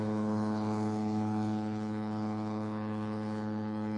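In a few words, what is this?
ship horn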